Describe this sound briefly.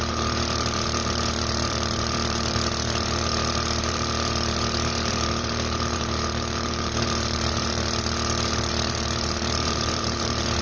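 Small 224 cc single-cylinder boat engine driving a 7-inch two-blade prop, running steadily at cruising throttle with no change in pitch, under a steady hiss.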